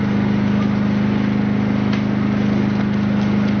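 A steady low hum of several fixed tones with a constant hiss over it, unchanging throughout.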